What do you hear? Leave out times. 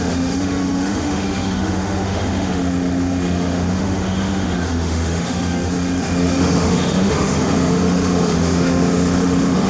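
Heavy earthmoving machinery working: the large diesel engine of a Zoomlion ZE490EK-10 ripper excavator running under load, with a backup alarm beeping on and off.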